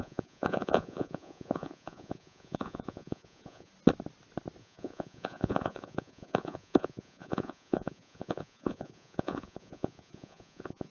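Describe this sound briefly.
Irregular rumbling and knocking handling noise on a body-worn action camera's microphone as the wearer walks.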